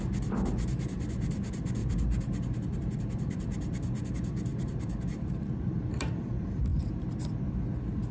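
Orange coloured pencil scratching on paper in rapid back-and-forth colouring strokes, stopping about two-thirds of the way through. It is followed by a few light clicks and a soft knock.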